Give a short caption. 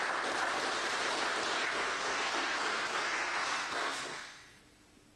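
A group of people applauding.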